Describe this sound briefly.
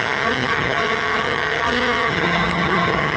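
Race car's engine heard from inside the cockpit, driven hard on a dirt circuit.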